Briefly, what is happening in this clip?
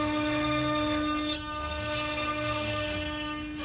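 Electric woodworking power tool running with a steady whine.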